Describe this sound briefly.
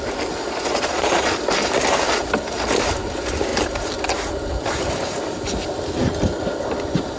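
Cast net being gathered up and loaded for a throw.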